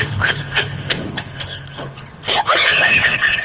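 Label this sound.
laughter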